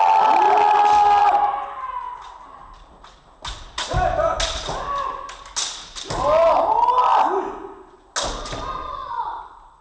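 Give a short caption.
Kendoka in a large hall shouting long kiai, several voices overlapping and falling in pitch, mixed with sharp cracks of bamboo shinai strikes and low thuds of stamping feet on the wooden floor, all echoing.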